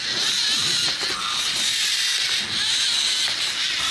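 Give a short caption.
LEGO Mindstorms NXT Alpha Rex robot walking: its servo motors and plastic gear trains whir and grind, with repeated clicks and creaks from the moving legs.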